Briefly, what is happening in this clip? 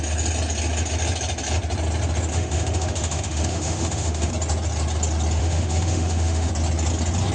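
Chevy II Nova drag car's engine idling with a steady deep rumble as the car creeps along after its burnout.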